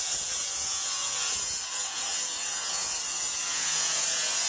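A power tool running steadily, cutting into train wreckage.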